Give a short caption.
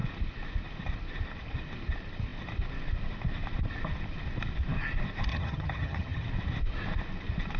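Wind buffeting the microphone of a camera riding on a mountain bike, mixed with the bike rattling and knocking over rough trail.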